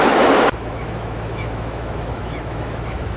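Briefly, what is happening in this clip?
Rapids rushing steadily over rocks, with short songbird trills heard through the water noise several times.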